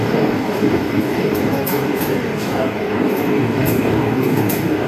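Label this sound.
room noise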